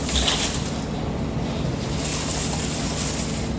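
Crushed ice being tipped from a steel bowl over a fish display, with shushing, rattling showers about half a second in and again near the end, over a steady low machine hum.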